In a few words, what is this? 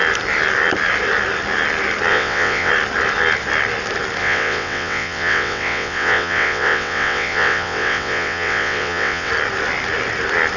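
frogs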